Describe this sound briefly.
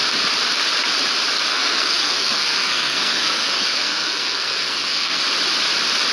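Steady rain falling through pine trees, an even hiss with a few single sharp ticks of heavier drops.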